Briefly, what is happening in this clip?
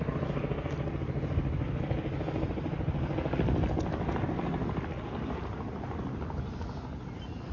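Low-flying aircraft passing overhead.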